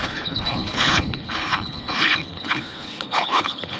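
Hand scraper scraping half-rubbery old waterproof paint off a fibreglass camper roof, in several short rasping strokes about a second apart, with a few sharp clicks near the end.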